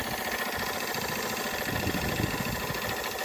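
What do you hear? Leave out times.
Wilesco D21 live-steam model engine running, with a steady hiss that slowly grows quieter.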